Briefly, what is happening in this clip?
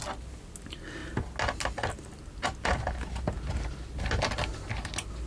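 A small screwdriver and tiny screws clicking and ticking as a circuit board is unscrewed from its case and parts are handled.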